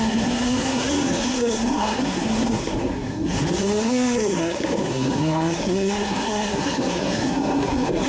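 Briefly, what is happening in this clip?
Razor Crazy Cart XL electric drift kart being driven: its electric drive motor whines.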